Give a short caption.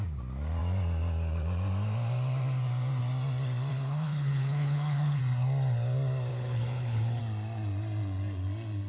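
Quad bike (ATV) engine running and revving, its pitch rising and falling as the throttle is opened and closed.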